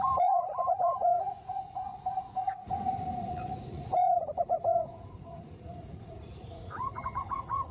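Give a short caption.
Bangkok-type zebra dove (perkutut) cooing.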